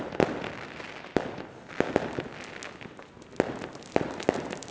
Short recording of fireworks going off around a street corner during new year's eve celebration of 2021. Recorded with ZOOM H5.